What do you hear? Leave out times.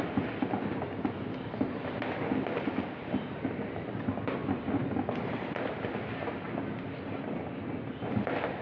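Fireworks and firecrackers going off all over a city at once: a dense, steady crackle of many distant bangs, with sharper single pops standing out here and there.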